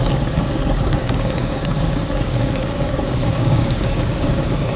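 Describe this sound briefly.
HO scale model train with an on-board camera running along the track: a steady motor whir and wheel-on-rail rumble.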